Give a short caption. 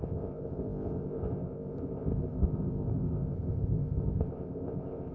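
A fishing boat's motor running with a steady drone, overlaid by irregular low rumbles of wind buffeting the microphone.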